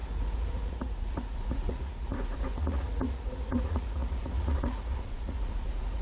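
Inline skates rolling over concrete: a steady low rumble, with a run of sharp clicks and ticks from about a half to four and a half seconds in.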